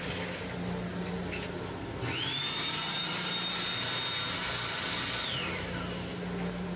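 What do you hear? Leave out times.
Steady low hum in the restroom of a Long Island Rail Road M7 electric railcar, with a few short mechanical noises.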